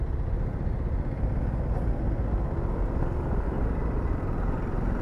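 Steady engine noise of a city traffic jam: buses and auto-rickshaws idling and creeping close around a motorcycle, heavy at the low end.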